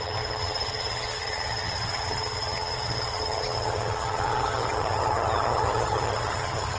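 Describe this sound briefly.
Field insects trilling steadily in the grass: a continuous high-pitched ringing with fast, even clicking over it.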